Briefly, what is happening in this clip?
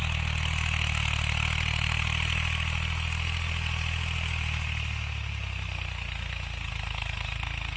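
Diesel farm tractor engine running steadily while pulling a rotavator through dry soil.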